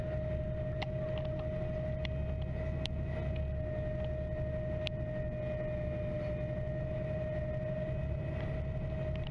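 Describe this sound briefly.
Steady engine and road noise heard from inside a moving vehicle, with a constant whine running through it and scattered light clicks and rattles.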